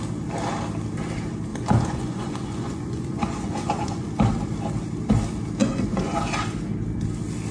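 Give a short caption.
Scrambled eggs being stirred in a frying pan, the utensil scraping and knocking against the pan a few times.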